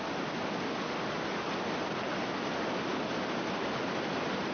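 Steady rush of falling water, fading out near the end.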